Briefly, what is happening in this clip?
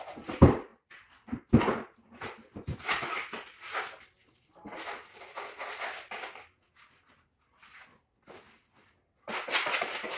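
Wallpaper being pressed and smoothed onto a wall by hand: bursts of paper rubbing and rustling against the wall, with short pauses between strokes.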